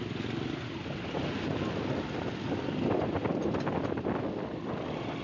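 Wind buffeting the microphone on a moving motorcycle, with engine and street traffic noise beneath.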